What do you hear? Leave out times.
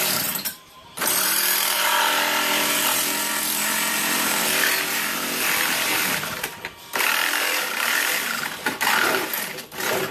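Cordless power saw cutting a hole through a chest freezer's inner wall, running in long stretches with a few brief stops.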